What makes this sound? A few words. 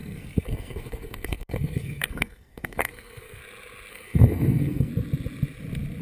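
underwater water noise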